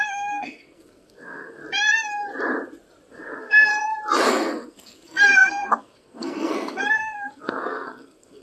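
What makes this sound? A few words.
cat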